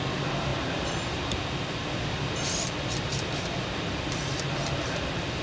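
Steady low rumble of workshop room noise, with several short, crisp hiss-like bursts in the second half.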